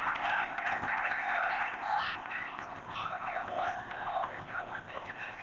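Several players' voices shouting and calling to each other across an open playing field, overlapping and somewhat distant, during an ultimate frisbee point.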